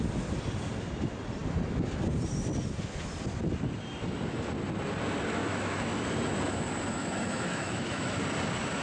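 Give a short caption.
An Endeavour-class diesel railcar pulling away from the platform and passing close beneath, its diesel engine running under power as it accelerates.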